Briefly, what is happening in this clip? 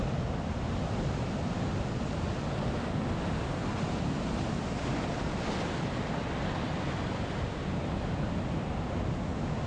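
Ocean surf washing in steadily, with wind buffeting the microphone.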